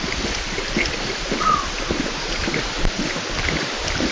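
Lions lapping water at a waterhole: a steady run of small, irregular wet splashes. A single sharp click comes about three seconds in.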